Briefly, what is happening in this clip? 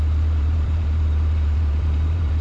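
Cessna 152's four-cylinder Lycoming O-235 engine and propeller running at an unchanging pitch, a loud, steady low drone.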